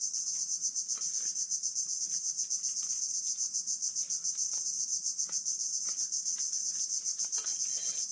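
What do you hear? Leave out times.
A loud, high-pitched insect chorus buzzing steadily in the trees, pulsing rapidly without a break.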